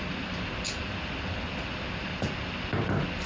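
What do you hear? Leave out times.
A cardboard trading-card box being handled and opened by hand: a handful of short rustles and taps.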